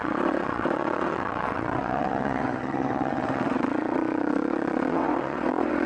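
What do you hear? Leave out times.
Dirt bike engine running on a trail ride, its pitch rising and falling with the throttle.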